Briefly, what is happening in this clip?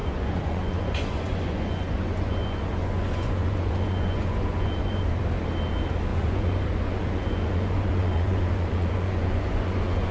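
City street traffic on a Manhattan avenue: a steady low rumble of engines and tyres.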